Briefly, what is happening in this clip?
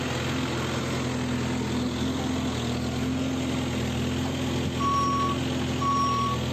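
Heavy vehicle engine running steadily.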